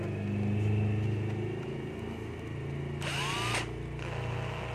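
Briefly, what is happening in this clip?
Cordless drill/driver motor run on its trigger.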